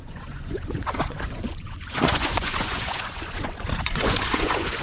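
Water splashing hard for about three seconds, starting about two seconds in: a hooked spotted mackerel thrashing at the surface as a gaff is driven in. Underneath, a steady wind rumble on the microphone.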